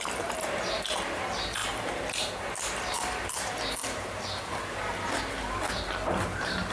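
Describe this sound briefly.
Close-up mouth sounds of a man eating fried eggs by hand.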